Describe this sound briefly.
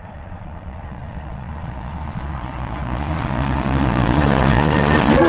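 BNSF intermodal freight train approaching and passing.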